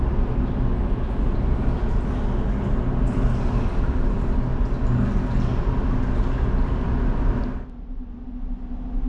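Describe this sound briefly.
Bath water sloshing and splashing in a ferry's onboard bath, over the steady low drone of the ship's engines.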